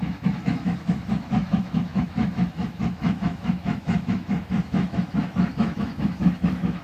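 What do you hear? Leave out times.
Steam locomotive hauling a passenger train, its exhaust chuffing in a fast, even beat that grows steadily louder as it approaches.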